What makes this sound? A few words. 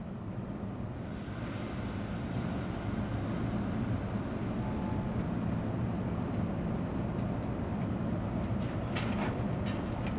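passenger train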